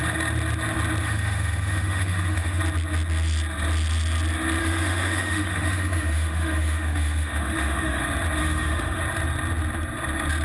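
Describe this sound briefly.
Engine of a small off-road vehicle running under way, its pitch rising and falling with the throttle, over a loud steady low rumble of wind on the camera microphone.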